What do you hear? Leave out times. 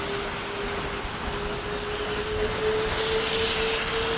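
Jet airliner engines running.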